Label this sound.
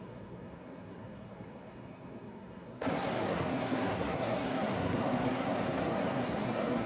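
machine hum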